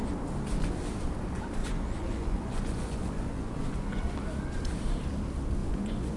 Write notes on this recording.
Capturing the sounds down Chatsworth Road through to Elderfield Road